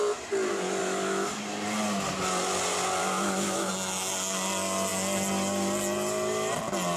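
Rally hatchback's engine revving hard and held high, with a short break and drop in pitch about half a second in and again near the end as the driver changes gear.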